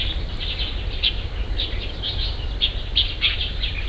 林投村, Huxi Township - Birds singing
in the woods, Birds singing, Sound of the waves